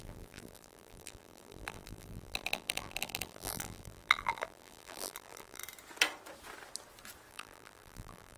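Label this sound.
spoon in pot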